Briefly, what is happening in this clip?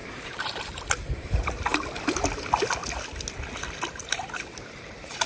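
A hooked trout splashing at the lake's surface as it is brought in to a landing net, in short irregular splashes.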